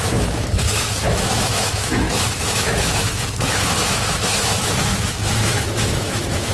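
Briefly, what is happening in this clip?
Clear cellophane wrap crinkling and rustling as it is gathered and smoothed by hand over a domed tray.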